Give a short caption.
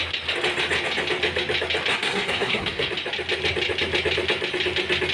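Diesel engines of a Komatsu hydraulic excavator and a dump truck running with a steady rhythmic throb.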